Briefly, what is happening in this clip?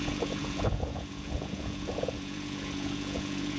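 VST Mitsubishi 22 hp compact tractor's diesel engine running at a steady speed while pulling a seed drill across a field.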